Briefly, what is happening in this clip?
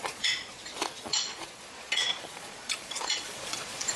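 Close-miked eating: a metal spoon and fork clink and scrape on a ceramic plate, with crisp bites into raw cucumber and chewing.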